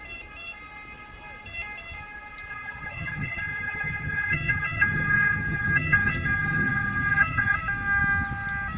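Ambulance's two-tone siren, stepping back and forth between two pitches and growing louder from about three seconds in, along with a low rumble.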